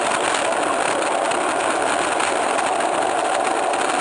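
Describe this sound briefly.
Miniature railway caboose rolling along the track: a steady, loud rumble of its wheels on the rails, with faint clicks.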